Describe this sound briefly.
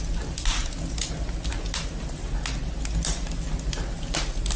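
Firewood burning in an open fireplace, crackling with irregular sharp pops and a few louder snaps, over a low steady rumble.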